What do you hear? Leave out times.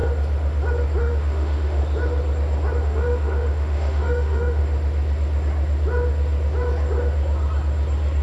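Diesel locomotive engine idling with a steady low drone.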